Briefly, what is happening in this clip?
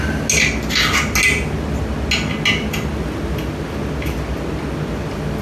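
A 13 mm wrench clinking and tapping against the steel studs of a VW engine crankcase, used to slide parts down the studs: clusters of light metal clicks.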